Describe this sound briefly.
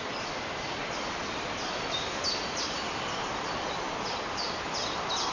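Small songbirds singing in woodland over a steady background hiss.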